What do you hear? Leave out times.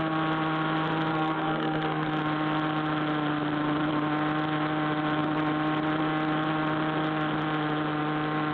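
Stock CAG pocket bike's small two-stroke engine running at high, steady revs under way, heard close up from the steering head.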